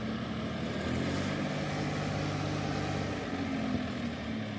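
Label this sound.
combine harvester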